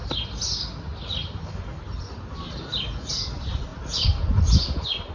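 Small birds chirping faintly, a short high chirp that falls in pitch repeating every half second or so, with a brief low rumble about four seconds in.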